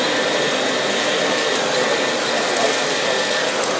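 Steady whirring of radio-controlled model construction machines at work, with faint steady whining tones, over the hum of a large hall.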